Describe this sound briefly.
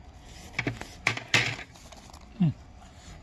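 Scattered clicks and light knocks of chopsticks picking up pieces of fried vegetable tempura from a paper-lined tray, with a couple of short vocal murmurs in between.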